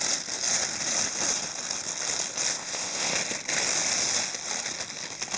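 Thin plastic bag crinkling and rustling continuously as it is handled and pulled off a camera body, a dense crackle of small irregular ticks.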